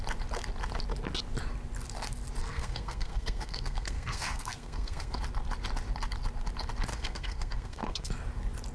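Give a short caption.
Close-miked crunching and chewing of crispy fried chicken: repeated irregular crackles as teeth bite into the fried skin, over a low steady hum.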